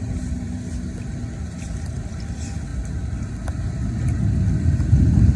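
A car approaching on the wet road, a low rumble that grows louder near the end.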